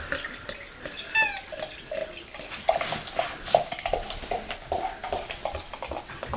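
Ale glugging out of a glass bottle into a stemmed glass, a quick steady run of glugs from about two and a half seconds in. A brief falling tone sounds about a second in.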